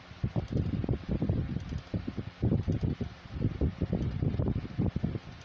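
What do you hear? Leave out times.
Air from a fan buffeting the phone's microphone, an uneven low rumble that swells and drops in quick gusts.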